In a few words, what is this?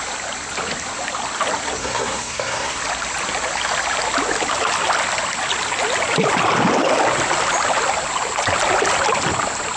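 kayak paddling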